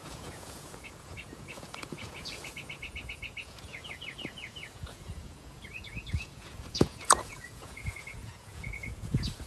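Small birds chirping in quick runs of short repeated notes, against soft low thuds as a mule scrambles up off the ground. Two sharp knocks about seven seconds in are the loudest sounds.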